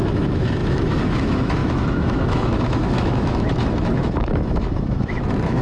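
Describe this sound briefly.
Zierer steel roller coaster train running along its track, heard from the front seat: a steady rush of wind and wheel rumble, with a few short rising-and-falling whines along the way.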